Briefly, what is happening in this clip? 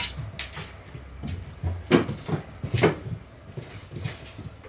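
A cat batting and pouncing on a small ball on a hard floor: irregular light taps and knocks from its paws and the ball.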